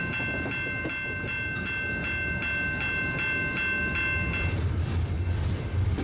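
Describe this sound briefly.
Double-stack intermodal container train rolling past, its freight cars rumbling and clattering on the rails.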